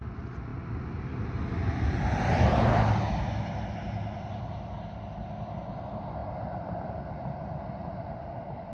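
A road vehicle passing by on asphalt, its tyre and engine noise swelling to its loudest about two and a half seconds in, then fading as it drives away.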